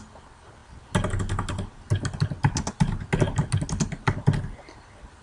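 Typing on a computer keyboard: several quick runs of key clicks with short pauses between them, stopping about four and a half seconds in.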